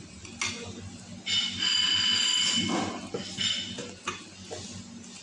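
Banana pieces being put into a blender jar: soft knocks and clinks against the jar, with a louder ringing rattle lasting about a second and a half, around one and a half seconds in.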